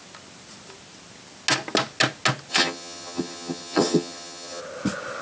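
Five quick, sharp knocks on the door of a plastic toy house, then a few softer clicks of the toy being handled.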